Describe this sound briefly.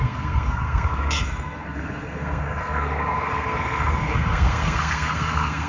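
Steady noise of road traffic going by.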